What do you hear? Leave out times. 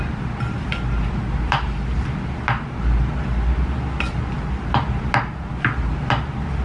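A plastic spoon stirring food in a ceramic mixing bowl, knocking and clicking against the bowl about a dozen times at an irregular pace, some knocks with a brief ring.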